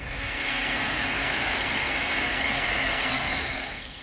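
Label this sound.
power drill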